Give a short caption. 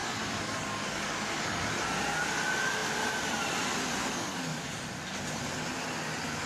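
Fort 33 compact wheel loader at work, its engine pitch repeatedly rising and falling as it drives and works the bucket.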